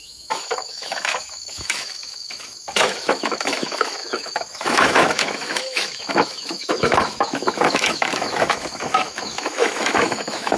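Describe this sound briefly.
A steady high insect drone.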